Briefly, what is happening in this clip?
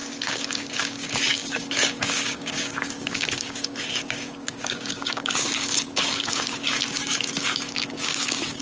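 Hands squishing and kneading raw chicken pieces through a wet yogurt-and-spice marinade in a plastic bowl.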